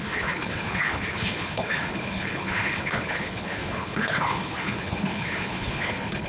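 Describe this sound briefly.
Stainless steel plates clinking and knocking against each other and the metal pot as whole fish are handled on them: about seven sharp clinks at irregular intervals.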